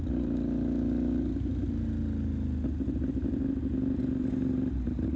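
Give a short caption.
CFMOTO 450SR motorcycle's parallel-twin engine running under way.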